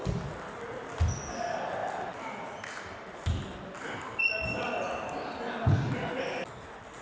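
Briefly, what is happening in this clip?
Table tennis play in a large hall: a plastic ball clicking off bats and the table in short rallies, with occasional heavier thuds and brief shoe squeaks on the wooden sports floor. The hall's echo carries indistinct chatter from other players and spectators underneath.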